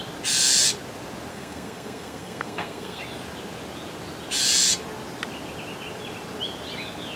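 Bewick's wren scolding with two harsh buzzy calls, each under half a second and about four seconds apart. Between and after them come faint, quick, high twittering chirps. The buzz is the wren's scold aimed at a person it wants to drive away from its nest.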